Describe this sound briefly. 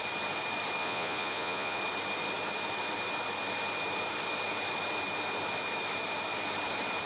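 Bosch canister vacuum cleaner running steadily, a rush of air with a constant high whine over it.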